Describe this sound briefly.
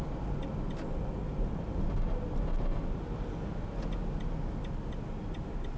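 Car cabin noise while driving slowly in traffic: a steady low engine and road rumble, with the engine note rising several times as the car pulls away.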